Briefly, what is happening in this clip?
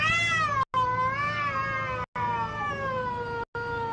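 Cat yowling at another cat in a territorial standoff.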